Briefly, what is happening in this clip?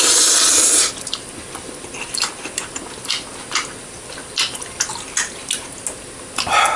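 A person eating instant ramen: noisy slurps of noodles and broth, with chewing between them, and short sharp clicks of metal chopsticks and spoon against a steel pot.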